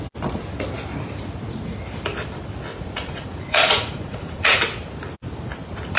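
A few faint ticks, then three sharp clicks about a second apart in the second half, from card and craft supplies being handled and pressed on a craft desk.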